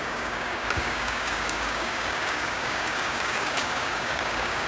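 Eating sounds: scattered light clicks and taps from hands and utensils on a plate, the sharpest about a second in, over a steady background hiss.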